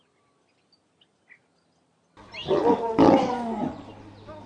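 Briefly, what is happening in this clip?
A lion growling.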